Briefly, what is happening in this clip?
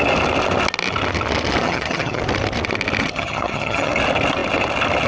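Front wheel of a big wheel tricycle rolling over brick pavers.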